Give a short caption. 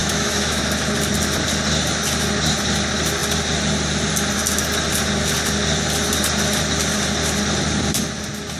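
Rail flash-butt welding: the KCM005 welding head crackles and sizzles as it flashes the clamped rail ends, over the steady drone of the truck's engine.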